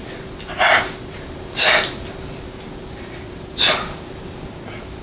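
A man's short, forceful exhalations, one with each rep of a bodyweight ab exercise: three sharp breaths, the first two about a second apart, the third two seconds later.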